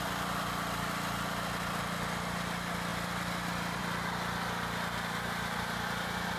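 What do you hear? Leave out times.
KingCraft portable generator's 13 hp engine on a cold start.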